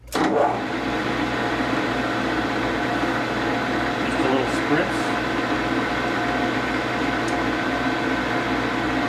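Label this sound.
metal lathe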